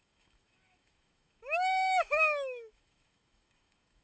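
A loud, high-pitched whooping shout from one of the riders, held, then briefly broken and falling away in pitch, lasting just over a second.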